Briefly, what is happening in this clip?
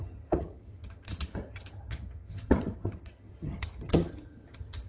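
Mahjong tiles clacking on the table as players draw and discard: scattered sharp clicks.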